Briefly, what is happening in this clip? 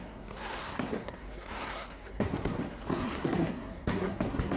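Aerial fireworks going off.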